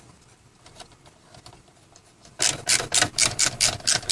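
A quick run of sharp clicks, about five a second, starting about two and a half seconds in, as the nuts holding a Corsair H150i Pro CPU cooler block to the motherboard are tightened down.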